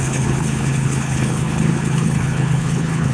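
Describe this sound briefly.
Ride-on power trowel's engine running steadily as its rotors finish a concrete slab.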